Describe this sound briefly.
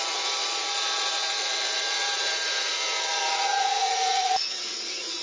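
Corded angle grinder cutting through the steel floor pan of a car's spare wheel well, a steady high whine over the hiss of the disc in the metal, shifting a little in pitch.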